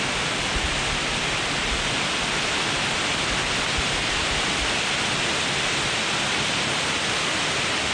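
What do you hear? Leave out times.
A steady, even hiss with no distinct events, strongest in the upper-middle range.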